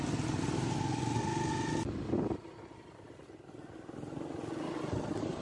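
Small motorcycle engine running under way close by, with a steady whine over the rumble. About two and a half seconds in the sound drops suddenly to a quieter motorcycle engine, which grows louder toward the end.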